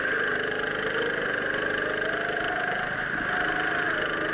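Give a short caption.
Go-kart engine running close under the seat, its pitch rising and falling as the throttle is worked through the corners.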